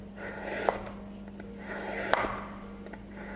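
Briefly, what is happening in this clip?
Chef's knife slicing a carrot lengthwise on a bamboo cutting board.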